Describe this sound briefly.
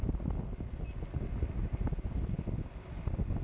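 Wind buffeting the microphone of a camera riding low on a moving Gotway electric unicycle, a dense rumble with road noise from the tyre on asphalt. A thin steady high whine sits above it.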